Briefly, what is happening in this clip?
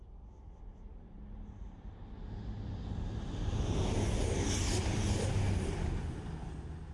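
A vehicle passing by, unseen.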